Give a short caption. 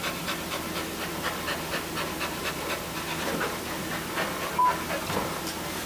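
Border collie panting steadily, mouth open.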